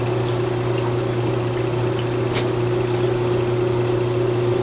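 Milk stout being poured from a glass bottle into a glass, over a steady low hum; one short click about two and a half seconds in.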